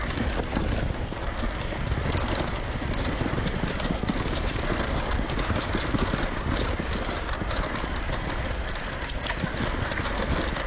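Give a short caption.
Electric mountain bike being ridden over a trail: continuous rumble of tyres and riding noise, with frequent rattles and knocks from the bike.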